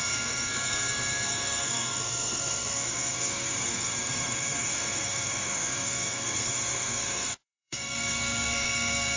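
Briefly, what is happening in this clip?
Small liquid-circulation pump running with a steady, buzzing hum of many steady tones.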